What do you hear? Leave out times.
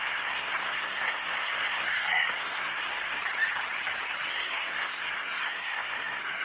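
Audience applauding at length, a steady dense clatter of clapping that slowly eases off.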